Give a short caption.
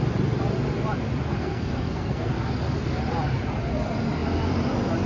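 A group of men's voices chanting together, over steady street traffic noise.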